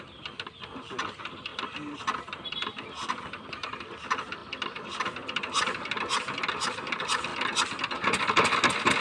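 Power tiller (walking tractor) engine running with a rapid, rattling beat that grows louder, then runs markedly louder and more evenly from about eight and a half seconds in as it is opened up.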